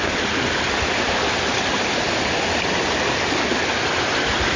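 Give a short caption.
Shallow creek water running over rocks, a steady rush.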